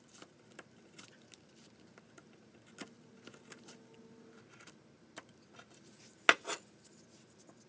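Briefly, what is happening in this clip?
Knife carving a wooden bird blank by hand: a hobby knife and a small carving knife paring and scraping the wood, heard as scattered light clicks and ticks.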